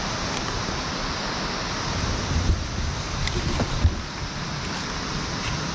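Steady rushing outdoor background noise, with two low thumps about two and a half and three and a half seconds in, the second one the louder.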